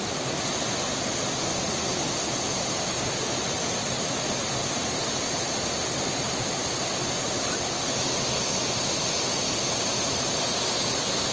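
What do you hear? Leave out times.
Corbett Waterfall pouring steadily, an even rushing noise of falling water.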